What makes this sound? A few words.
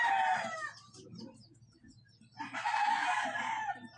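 chicken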